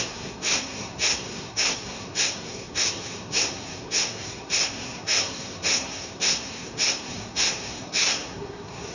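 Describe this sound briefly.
A woman doing kapalabhati yoga breathing.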